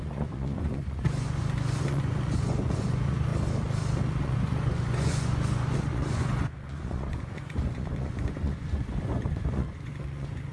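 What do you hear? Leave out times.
A motor vehicle's engine running steadily as it drives along a street, heard from on board with road noise and wind buffeting the microphone.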